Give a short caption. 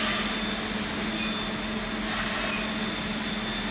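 JLZ 70 kW induction heating machine powering a small copper-melting crucible furnace: a steady electrical hum with a thin, high whine held at one pitch, over a constant hiss.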